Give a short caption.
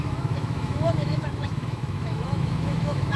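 Hot oil sizzling and bubbling in a large wok of deep-frying battered chicken, over a steady low hum of street traffic and faint background voices.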